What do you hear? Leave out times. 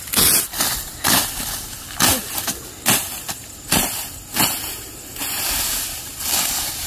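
Hand sickle slicing through rice stalks at the base.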